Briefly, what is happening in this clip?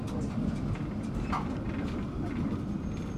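Tram running along its rails: a steady low rumble with scattered clicks from the wheels over the track.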